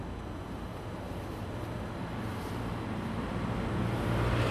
Next to the tracks, Traffic sound, the train passes by, Zoom H2n MS+XY
Yingge District, New Taipei City, Taiwan, 25 August, ~13:00